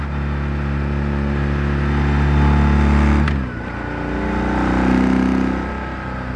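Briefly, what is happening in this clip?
BMW R1100R's flat-twin boxer engine under way, picked up close from under the seat.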